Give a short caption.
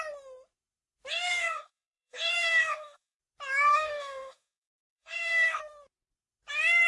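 Domestic cat meowing.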